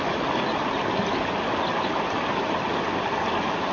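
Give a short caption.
Forest stream running with a steady rush of water. A few faint, brief high bird chirps come over it now and then.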